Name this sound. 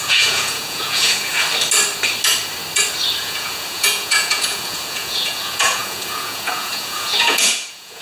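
mower cable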